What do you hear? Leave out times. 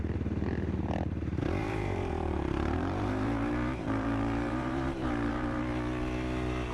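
Sport ATV engine revving up and down as the quad is ridden, its pitch rising and falling repeatedly.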